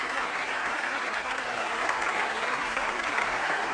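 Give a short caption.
Audience applauding steadily: dense, even clapping that holds at one level throughout.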